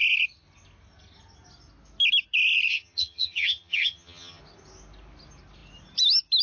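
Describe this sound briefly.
Orange-headed thrush singing.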